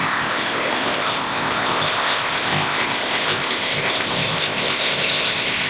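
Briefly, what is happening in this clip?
Model BR 64 tank locomotive and its train running along the model railway track: a steady rushing noise of the small motor and wheels on the rails.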